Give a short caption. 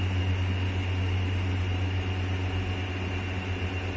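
Steady low mechanical hum, like a small motor running, with batata vadas deep-frying in hot oil.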